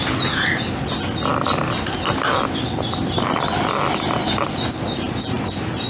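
Rapid runs of short, high chirps, about five a second, from a small animal: one run near the start and another about three and a half seconds in. Light scuffling runs alongside.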